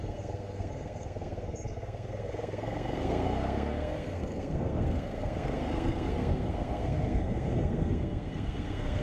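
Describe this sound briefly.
Motorcycle engine running as the bike rides along a street.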